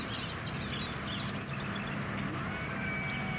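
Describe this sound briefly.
A flock of small songbirds calling from a treetop: many overlapping high chirps and squeaky gliding whistles, over a steady low background rumble.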